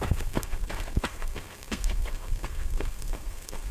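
Running footsteps crunching on loose gravel, sharp and irregular at about three steps a second, over a steady low rumble of wind on the microphone.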